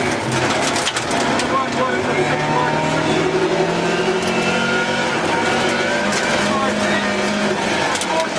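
Rally car engine pulling hard, heard from inside the cabin, its pitch climbing and dropping through the gears, with gravel crunching under the tyres and stones clicking against the car.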